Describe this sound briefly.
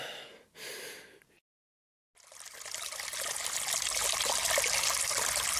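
Two short breathy sounds, a moment of complete silence.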